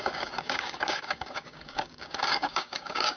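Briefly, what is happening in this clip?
Cardboard trading-card box and pack wrappers being handled: irregular rustling with many small sharp clicks.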